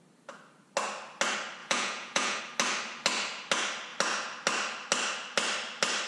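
Hammer blows driving a new camshaft bearing into the bore of a Detroit Diesel 4-53T engine block: one light tap, then steady metallic strikes about two a second, each ringing briefly.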